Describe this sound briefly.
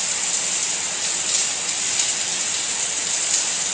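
Steady rain falling: a dense, even hiss, brightest in the high range, with a faint patter of individual drops.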